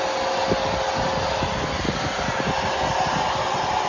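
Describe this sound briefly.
Vacuum cleaner running steadily, a continuous motor whine with a steady tone, and a few soft knocks along the way.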